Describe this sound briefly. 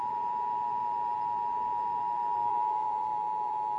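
EAS Required Monthly Test tones from a Trilithic EASyCAP alert receiver.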